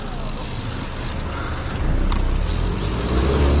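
Outdoor riding noise from a camera on a moving bicycle: low wind rumble and road noise that swell about halfway through, with a car driving close by. A brief high-pitched chirp comes near the end.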